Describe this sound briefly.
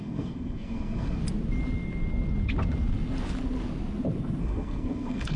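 Wind buffeting the microphone and water lapping against a small boat.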